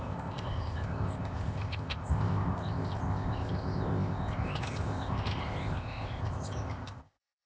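Wind buffeting the microphone outdoors, with scattered short, high-pitched calls over it; the sound cuts off abruptly about seven seconds in.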